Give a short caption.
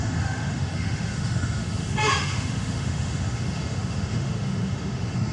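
A steady low outdoor rumble.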